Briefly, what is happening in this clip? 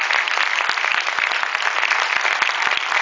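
Church congregation applauding: steady clapping of many hands.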